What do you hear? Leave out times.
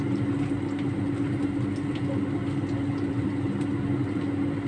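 Rice being stir-fried in a nonstick wok: a spatula scraping and knocking against the pan.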